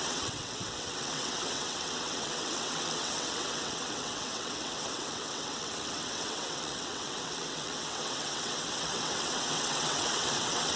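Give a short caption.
Heavy rain pouring steadily, a dense hiss.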